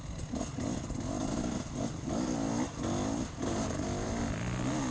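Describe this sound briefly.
Enduro motorcycle engine ridden off-road, its pitch rising and falling again and again as the throttle is opened and closed, over a steady rushing noise.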